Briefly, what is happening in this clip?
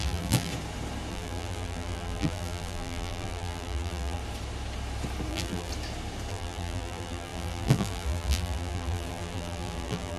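A steady low hum in the background, with a few light taps and clicks from hands working on a small wooden plaque on a table.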